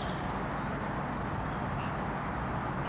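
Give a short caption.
Steady low drone of a distant Class 66 diesel locomotive's two-stroke V12 engine as it approaches, with birds chirping at intervals throughout.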